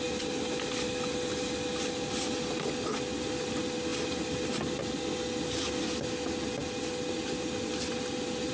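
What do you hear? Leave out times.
Scattered clicks and knocks from materials being handled and moved around a workshop, over a steady electrical hum.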